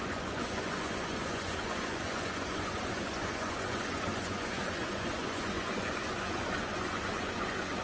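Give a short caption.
River water flowing: a steady rush of running water.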